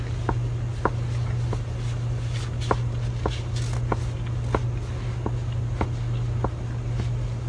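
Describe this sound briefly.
A man chewing food.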